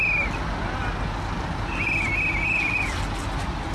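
Two high, rapidly pulsed trills from a small animal over a faint low rumble: a short one right at the start and a longer, slightly wavering one about two seconds in.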